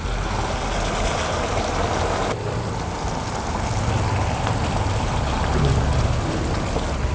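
Red tomato gravy poured into hot ghee and spices in a frying pan, sizzling and spattering with a steady hiss. The hiss eases a little about two seconds in.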